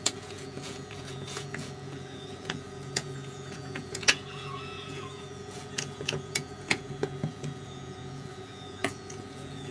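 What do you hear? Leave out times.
Metal spoon clinking and scraping against a glass mixing bowl while stirring wet ingredients into flour: irregular sharp clicks, a few louder than the rest, over a steady low hum.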